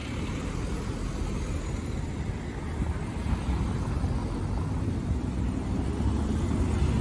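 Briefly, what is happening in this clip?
Cars driving past close by one after another, engines running and tyres rolling, over a steady traffic rumble. Several passes swell and fade.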